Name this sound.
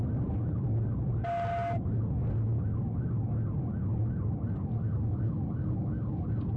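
police siren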